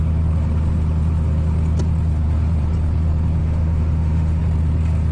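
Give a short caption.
Farm tractor engine running steadily while pulling a bush hog rotary mower through tall sickle pod weeds, a constant low hum.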